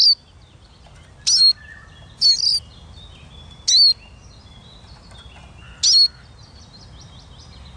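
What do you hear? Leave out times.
Male Eurasian siskin calling over and over.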